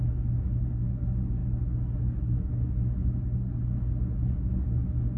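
Leslie Locke Play It Again Sam ceiling fan running, its motor giving a steady low hum with a slight regular wavering.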